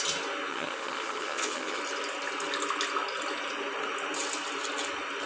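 Spiced water simmering in a pressure cooker as soaked rice is dropped in: a steady watery hiss with a few faint clicks.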